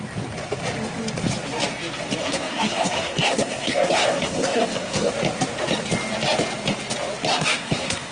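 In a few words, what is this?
horse hooves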